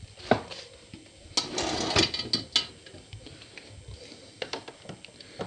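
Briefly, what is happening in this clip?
Scattered light clicks and rustles of small parts being handled.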